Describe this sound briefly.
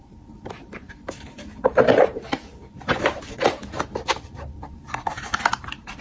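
Cardboard gift boxes and packaging handled by hand: taps, scrapes and rustling.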